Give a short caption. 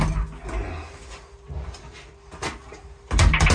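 Speed bag being punched in a fast, even rattle of knocks against a wooden rebound board.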